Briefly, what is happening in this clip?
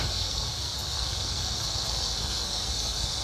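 A few scattered clicks and knocks of the Chicco Activ3 stroller's plastic front bumper bar being handled and fitted. They sit over a steady high insect drone and a low background rumble.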